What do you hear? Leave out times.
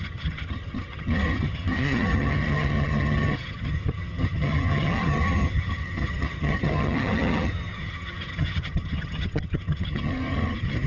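Yamaha YZ two-stroke motocross bike engine, heard from on the bike while riding: the revs rise and fall again and again as the throttle is opened and shut through the gears, with frequent short knocks.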